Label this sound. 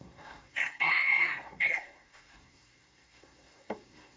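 machete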